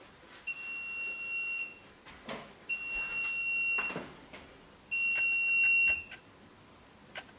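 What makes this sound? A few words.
soup maker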